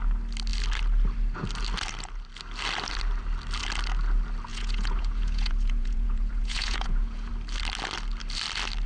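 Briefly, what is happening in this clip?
Waves slapping and splashing against a plastic kayak's bow in choppy water, in repeated irregular bursts, over a steady low rumble of wind buffeting the camera's microphone.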